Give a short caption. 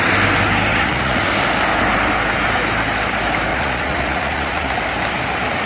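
Steady rush of water spilling over rocks into a fishing pond, with a low rumble of wind on the microphone.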